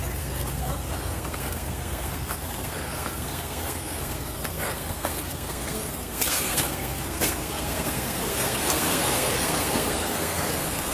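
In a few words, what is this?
car engine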